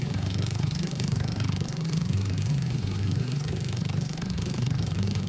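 Outrigger boat (bangka) engine running steadily under way, loud and close, over a steady hiss of wind and water.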